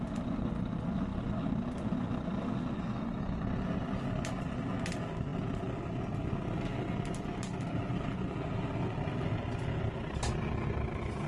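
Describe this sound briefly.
Steady low mechanical hum with scattered sharp crackles and pops from a charcoal and wood fire grilling skewered kebabs.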